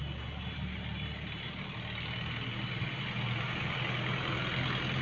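Steady running engine noise with a low hum, growing gently louder over the few seconds.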